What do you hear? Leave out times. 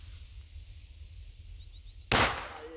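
Black-powder Kanonschlag firecracker (about 6 g) going off: a faint hiss of the burning fuse.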